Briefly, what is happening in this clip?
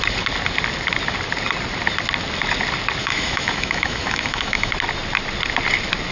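Water lapping and slapping against the hull of a small aluminium boat.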